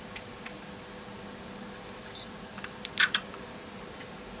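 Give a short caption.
Sony Cyber-shot DSC-W830 compact camera taking shots.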